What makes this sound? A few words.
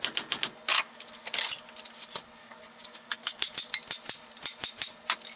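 hammer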